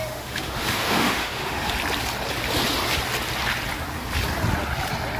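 Surf washing onto a beach in gentle swells, with wind rumbling on the microphone.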